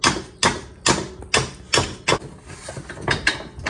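Floor jack being pumped by hand, its handle and pump mechanism giving sharp metallic clicks about twice a second, with a short pause a little past halfway.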